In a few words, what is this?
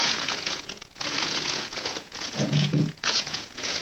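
plastic wrapping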